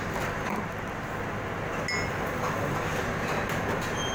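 A few light clinks and knocks of metalware and crockery at an espresso counter, with a ringing clink about one and a half seconds in, over steady busy-kitchen background noise.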